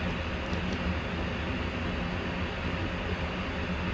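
Steady low hiss and hum of room noise, with a few faint clicks in the first second.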